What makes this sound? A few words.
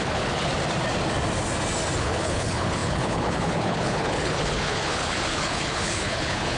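freight train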